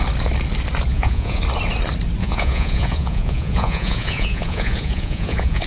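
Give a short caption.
Bare hands digging and squelching through wet, waterlogged mud, with sloshing water and a few sharp wet slaps.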